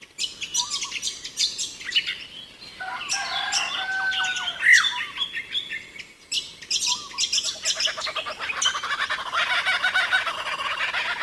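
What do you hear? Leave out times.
Birds chirping and squawking in a busy chorus of short, quick calls.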